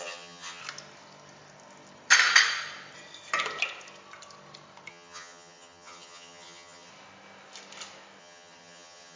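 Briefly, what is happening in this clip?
Liquid in a stainless steel pot splashing and stirring.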